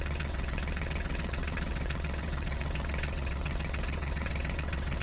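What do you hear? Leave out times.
Tractor engine idling steadily with a low, even beat.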